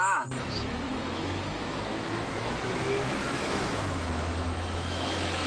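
Diesel city bus engine running as the bus drives along a street, a steady low hum over road noise that grows stronger about three and a half seconds in. A brief voice is heard at the very start.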